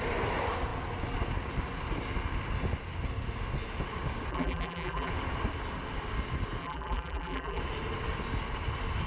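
Wind buffeting the microphone and road rumble from an electric bike being ridden at speed, a steady rush with uneven low gusts.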